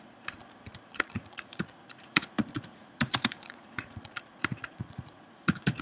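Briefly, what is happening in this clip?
Typing on a computer keyboard: irregular runs of quick key clicks broken by short pauses.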